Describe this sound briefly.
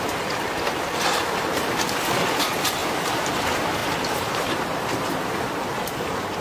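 Steady rushing of tsunami floodwater through a wrecked town, carrying debris, with scattered cracks and snaps.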